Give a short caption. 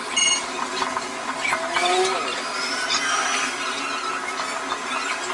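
Marker pen squeaking and scratching on a whiteboard as a line of text is written.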